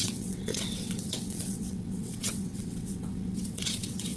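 Cardboard-and-plastic packaging of a makeup palette being peeled and torn open by hand: faint, irregular crinkles and small rips a second or so apart, over a steady low hum.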